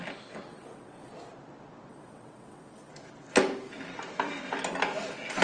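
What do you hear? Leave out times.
Metal clicks and knocks from hand work on a small single-cylinder engine with its valve cover off, as it is turned over by hand.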